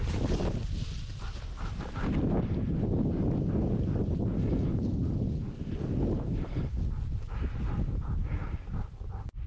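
A bird dog giving short high-pitched cries over heavy wind noise on the microphone and brush rustling.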